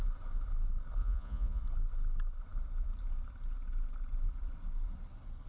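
Wind buffeting the camera's microphone on a moving motorcycle: a heavy, gusting low rumble over the bike's engine and road noise, with the camera out of its waterproof case.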